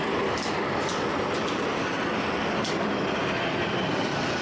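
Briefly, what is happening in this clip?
Jet noise of a Comac ARJ21-700 climbing out after take-off from its two rear-mounted turbofans.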